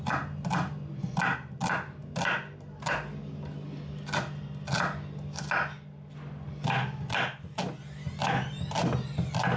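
Kitchen knife slicing red onions on a wooden chopping board. About seventeen sharp knocks of the blade striking the board, irregular, with short pauses between runs of cuts.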